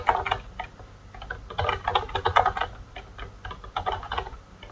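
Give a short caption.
Computer keyboard being typed on in several quick runs of keystrokes with short pauses between them.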